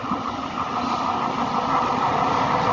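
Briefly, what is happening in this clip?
EF210 electric freight locomotive approaching with a steady whine.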